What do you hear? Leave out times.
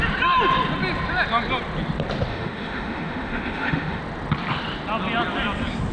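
A football being kicked: a few sharp thuds of the ball being struck.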